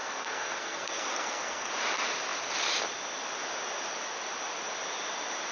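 Steady rushing noise that swells briefly twice around the middle, with a faint, steady high-pitched tone above it and a few faint ticks.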